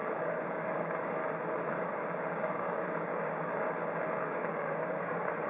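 Bunsen burner flame burning with a steady, even rushing noise.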